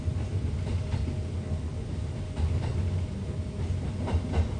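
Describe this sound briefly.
Hakone Tozan Railway electric train running down its steep mountain line: a steady low rumble with scattered rail clicks.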